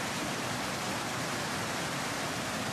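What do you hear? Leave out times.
Waterfall running full in the rainy season, pouring over rock into a plunge pool: a steady, loud rush of water.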